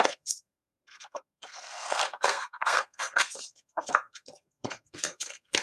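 Cardstock and clear plastic cutting plates being handled on a tabletop: irregular rustling, scraping and light clicks, with a longer stretch of rustling about one and a half seconds in.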